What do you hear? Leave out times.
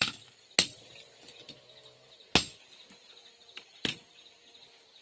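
Hand hammer striking red-hot steel on an improvised anvil, an old sledgehammer head, while forging a spade blade.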